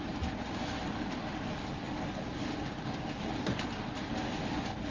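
Steady low background hiss, room tone, with a single light click about three and a half seconds in.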